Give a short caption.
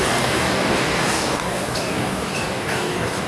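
A motor vehicle running with steady low rumble and road noise, slowly fading.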